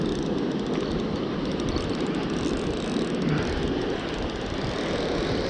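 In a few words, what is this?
wind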